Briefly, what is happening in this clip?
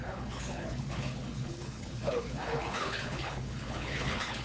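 Metal spoon and chopsticks stirring and scraping through spicy mixed rice and noodles in stainless steel bowls, with light clinks against the metal, over a steady sizzle of meat on the table grill and faint diners' voices.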